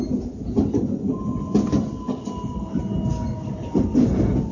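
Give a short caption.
Interior running sound of a JR West 225-5000 series electric train: wheels clicking over rail joints under a steady rumble.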